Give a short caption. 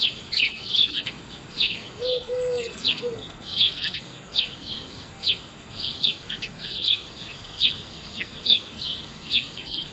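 Small birds chirping.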